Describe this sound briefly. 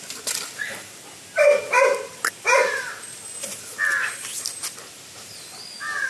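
German Shepherds barking in short clusters during play.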